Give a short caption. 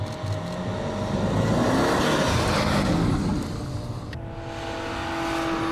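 Mercedes GLS 580's 4.0-litre biturbo V8 pulling hard through soft sand.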